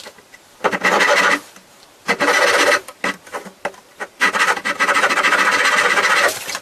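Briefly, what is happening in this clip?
Handsaw cutting cross kerfs into a walnut handle blank: runs of rasping saw strokes that stop and start again several times.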